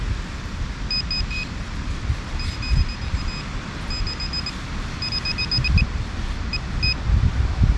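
Metal detecting pinpointer probe giving short high beeps in irregular clusters and quick runs as it is worked through the sand, signalling buried metal close by. Wind buffets the microphone throughout.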